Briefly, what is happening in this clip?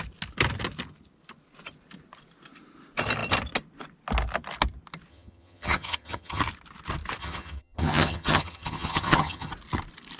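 Footsteps crunching over brittle, rubbly lava rock.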